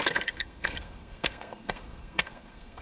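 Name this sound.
digging tool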